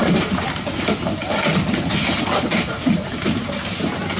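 Litter of boxer puppies scuffling on a wooden deck: claws clicking and paws pattering on the boards, with short squeaks and grunts from the pups.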